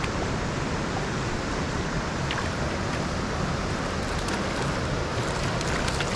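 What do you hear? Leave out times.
Steady rush of creek water running over riffles, an even wash of noise.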